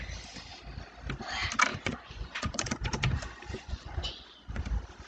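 Computer keyboard being typed on: a quick, irregular run of key clicks as a line of text is entered.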